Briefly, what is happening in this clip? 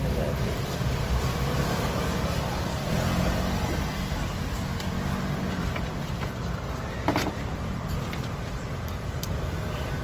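Steady low rumble of background noise.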